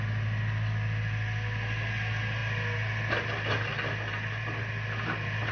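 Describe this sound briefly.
Diesel engines of an excavator and a farm tractor running steadily with a low drone.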